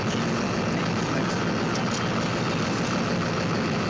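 An engine idling steadily, a constant loud mechanical drone with no change in speed.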